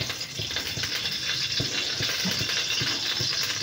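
Oil sizzling faintly in a steel kadhai on a gas stove: a steady high hiss with small scattered crackles.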